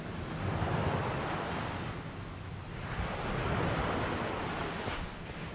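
Wind buffeting the microphone over a steady rush of surf, swelling and easing.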